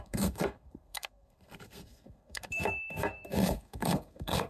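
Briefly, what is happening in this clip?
Chef's knife dicing an onion on a wooden cutting board.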